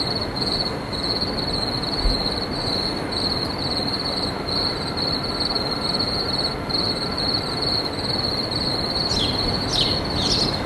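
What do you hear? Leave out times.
Cricket trilling steadily on one high pitch.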